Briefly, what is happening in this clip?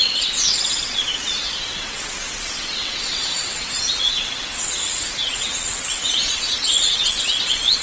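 Many small birds chirping and twittering at once in a dense, unbroken chorus of quick high calls.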